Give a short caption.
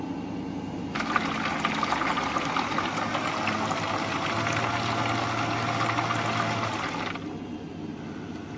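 Water running into the drum of a modified toy Miele washing machine.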